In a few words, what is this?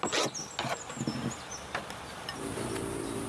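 knocking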